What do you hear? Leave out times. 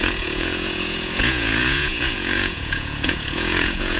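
Motorcycle engine running, its revs rising and falling now and then, with clattering over the top.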